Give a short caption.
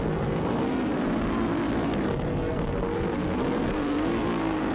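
Dirt bike engine revving up and down through the gears.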